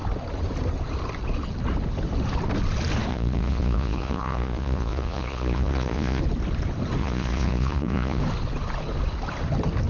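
Steady wind rumbling on the microphone, with water slapping against the kayak hull.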